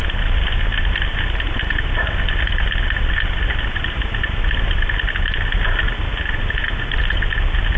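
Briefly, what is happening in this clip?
Muffled underwater sound picked up through a camera's waterproof housing.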